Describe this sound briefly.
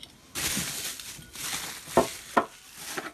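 Plastic packaging film crinkling as it is stuffed into a small cardboard box, with several sharp knocks and clinks of the box and a glass cup on the desk.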